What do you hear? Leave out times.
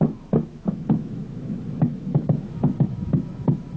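Rapid, irregular knocking on a hard surface.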